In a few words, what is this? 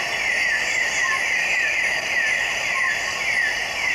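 jungle ambience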